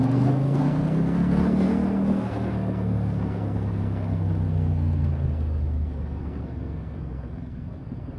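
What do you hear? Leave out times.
Ducati XDiavel S motorcycle engine running under way.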